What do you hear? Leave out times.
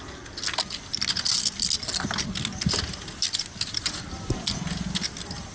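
Poker chips clicking and clacking as players handle their stacks, many small sharp clicks at irregular intervals, with faint murmured voices underneath.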